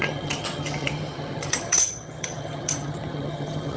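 Light clicks and clinks of a small metal spoon against spice jars and a stainless steel bowl while spices are measured out, the sharpest clink about two seconds in.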